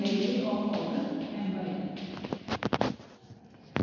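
Classroom voices for about two seconds, then a quick run of sharp taps of chalk on a blackboard and one more tap near the end.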